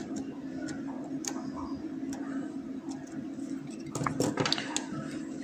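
Lock pick ticking and scraping on the pins inside a brass lock cylinder, with scattered light clicks and a denser run of clicks about four seconds in. A short low thump comes just before the end, over a steady low hum.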